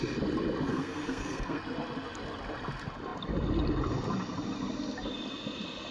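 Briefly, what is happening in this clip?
Scuba diver breathing through a regulator underwater.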